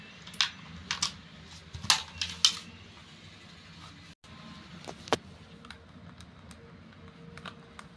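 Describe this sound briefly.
Scattered sharp plastic clicks and taps from handling a toy RC transmitter and plastic RC toys, with no motor running.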